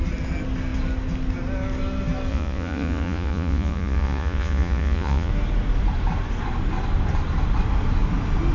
Saturday early evening at the Landwehrkanal, people passing-by, others gather along the canal, buskers playing, relaxed atmosphere
(log of the live radio aporee stream, iphone 4s, tascam ixj2, primo em172)
Berlin, 19 July 2014